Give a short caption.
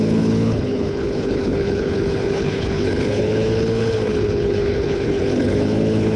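Linhai 300cc 2x4 ATV's single-cylinder four-stroke engine running under way on a gravel track, its pitch rising and falling over and over as the throttle is opened and eased.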